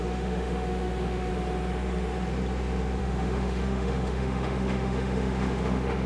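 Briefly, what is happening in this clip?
KYMRON ZX22D mini excavator's diesel engine running steadily as the machine works dirt, with a faint steady whine above the engine note.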